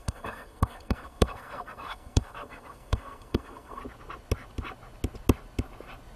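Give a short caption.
Stylus writing on a pen tablet: irregular light taps and clicks with faint scratching as words are handwritten.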